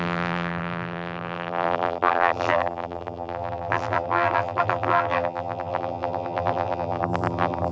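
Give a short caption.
WWII fighter aircraft piston engines droning steadily, with a pitch sliding down as a fighter dives.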